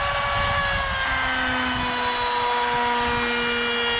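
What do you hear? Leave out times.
Handheld compact router running with a steady high whine as its bit cuts a groove along a pine board for a drawer bottom.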